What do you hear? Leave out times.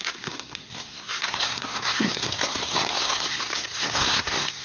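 Gold aluminium foil crinkling and tearing as it is peeled off a large hollow chocolate Easter egg, along with the crackle of a cellophane bag of chocolates being handled.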